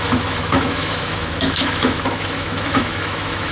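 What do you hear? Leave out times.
Chicken feet and gizzard-liver sizzling in sauce in a stone-coated non-stick wok as a spatula stirs them.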